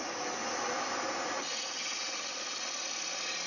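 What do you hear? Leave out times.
A spinning ash blank on a wood lathe being cut with a hand-held turning tool: a steady hiss of shavings peeling off.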